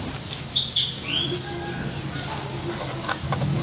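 Birds chirping: a short, loud, high call about a second in, then a quick run of repeated high chirps in the second half.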